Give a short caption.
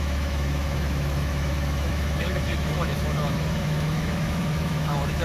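Car engine running at low speed, heard from inside the cabin as a steady low hum, with heavy rain hitting the windscreen and roof.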